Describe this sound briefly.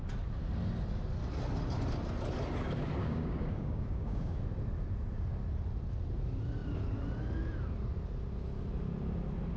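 Street traffic ambience: a steady low rumble.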